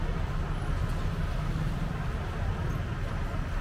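Steady city street traffic: car engines and tyres going past, with a deep, even rumble.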